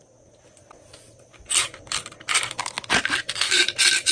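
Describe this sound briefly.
Small plastic decorations such as beads and sequins rattling as they are shaken and tipped out of plastic containers and a bottle into a tray of slime.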